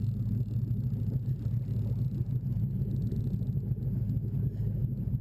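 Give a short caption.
Boat motor running with a steady, even low rumble.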